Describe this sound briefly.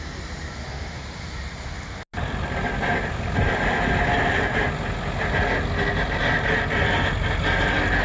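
Steady outdoor rumble and hiss.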